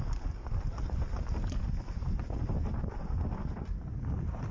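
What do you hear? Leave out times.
Orbea Rallon R5 full-suspension mountain bike descending a dirt and rock forest trail at speed: heavy wind rumble on the helmet microphone over tyres on loose ground, with frequent rattles and knocks from the bike over rough terrain.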